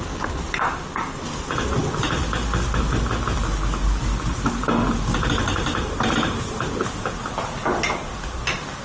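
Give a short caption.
Wooden spatula stirring and scraping ground pork and freshly added minced garlic around a stainless steel frying pan, with irregular knocks against the pan, over a light sizzle of hot oil.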